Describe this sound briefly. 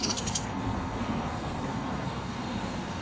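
Small animals giving high-pitched, rapid chattering calls in several bursts over a steady outdoor background. There are two dull low thumps.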